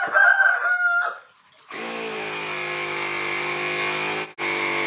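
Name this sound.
rooster, air compressor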